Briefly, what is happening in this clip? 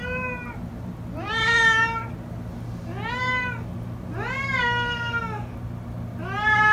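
Domestic cat meowing over and over.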